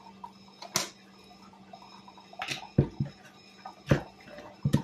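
About five separate knocks and clicks of kitchen items being handled at a counter, spaced irregularly, over a faint steady hum.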